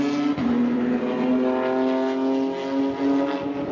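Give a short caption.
Porsche 992 GT3 Cup race car's straight-piped flat-six at high revs as the car passes through a corner.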